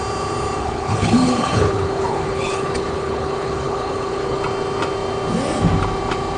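Steady multi-tone hum of a CNC hydraulic press brake standing ready between bends, with two short louder noises about a second in and near the end as the stainless steel strip is set against the backgauge.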